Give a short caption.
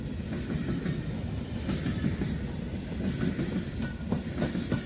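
Empty freight hopper wagons rolling past close by: a steady rumble with wheels clacking over the rail joints.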